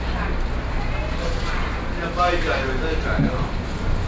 Yilan City, Taiwan - Traditional Market
Walking in the building's traditional markets, From the ground floor to the first floor, Binaural recordings, Zoom H4n+ Soundman OKM II